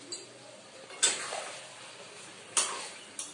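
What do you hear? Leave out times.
A metal spoon knocking and scraping against a metal cooking pan as yogurt is spooned and stirred into a jackfruit curry: about seven sharp clinks at irregular intervals.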